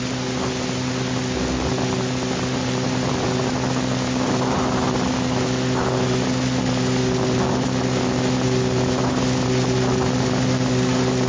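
Steady electrical mains hum under a layer of hiss, creeping slightly louder, with no other clear sound.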